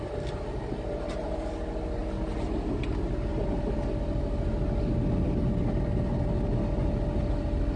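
Tractor engine idling steadily with a constant whine over it, and a few light metallic clicks as the loader wagon's knife bank is handled.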